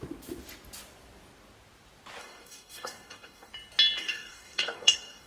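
Porcelain clinking: a few light ringing clinks, the loudest about three and a half and four and a half seconds in.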